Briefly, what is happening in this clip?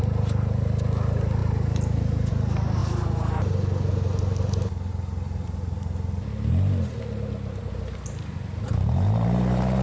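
1999 Mitsubishi Mirage's 1.5-litre four-cylinder engine (4G15) running through an N1 stainless muffler with a 4-inch tip.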